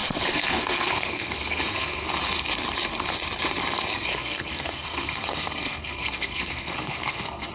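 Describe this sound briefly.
Rip-stop polyester tent flysheet rustling and crinkling as it is handled and fastened to the tent's poles, with many small scattered clicks.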